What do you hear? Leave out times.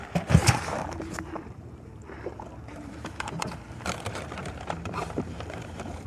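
White paper takeout bag rustling and crinkling as it is handled.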